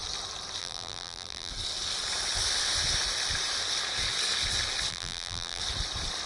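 Pieces of rainbow trout frying in hot oil in a pan on a propane camp stove, a steady sizzle that swells about one and a half seconds in as a second piece goes into the oil.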